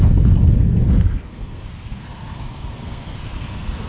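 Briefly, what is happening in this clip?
Wind buffeting the microphone of an action camera on a selfie stick in a gliding paraglider, a loud low rush of noise.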